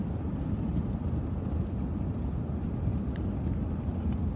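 Steady low rumble of a moving car, heard from inside the cabin: road and engine noise.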